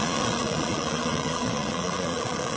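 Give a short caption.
Diesel farm tractor engine running steadily under load while puddling a flooded rice paddy on steel cage wheels, its pitch shifting slightly now and then.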